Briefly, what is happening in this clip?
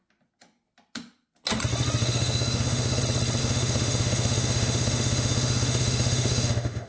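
Electric starter of a 1992 Ski-Doo Mach 1's two-stroke engine cranking it over off a jump pack.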